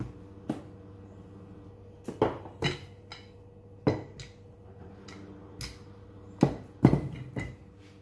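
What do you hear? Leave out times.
Irregular knocks and clatters of kitchen tools on a floured worktop: a wooden rolling pin and a small metal tool tapping and set down on the counter while roti dough is shaped. A steady low hum runs underneath.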